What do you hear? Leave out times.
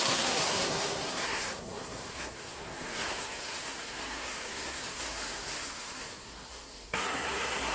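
Anar (flower-pot) fountain fireworks spraying sparks with a steady rushing hiss.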